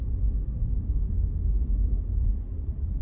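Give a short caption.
Steady low rumble of a car driving slowly, with engine and road noise heard from inside the cabin.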